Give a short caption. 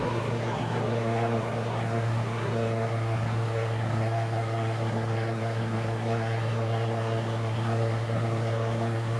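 Airboat's engine and propeller running steadily at cruising speed, a loud, even drone.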